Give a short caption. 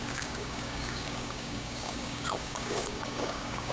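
A child chewing bites of a Rice Krispie treat: faint, scattered crisp crackles and small mouth clicks, over a low steady hum.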